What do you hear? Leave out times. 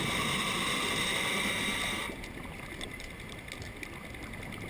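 Scuba diver breathing through a regulator underwater.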